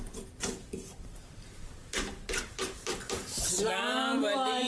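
Irregular light scraping and clicking rubs, then, about three and a half seconds in, a loud, long human vocal cry whose pitch wavers.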